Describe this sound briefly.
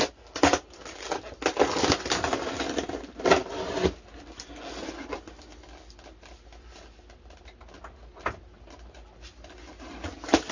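A knife cuts and scrapes through layers of packing tape on a foam shipping case. There are long rasping, tearing stretches of tape, with scattered clicks and knocks as the case is handled.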